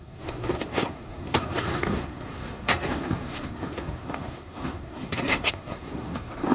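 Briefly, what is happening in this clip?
Nylon fabric rustling and crinkling as a stuff sack and a backpack are handled and packed, in irregular bursts with small scrapes.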